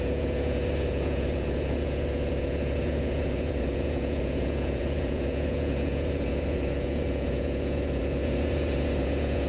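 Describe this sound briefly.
GMC one-ton 4x4 wrecker truck's engine idling steadily.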